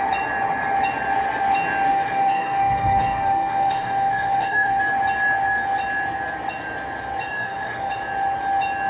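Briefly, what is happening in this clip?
G scale model trains running, with a steady high-pitched whine through most of the clip.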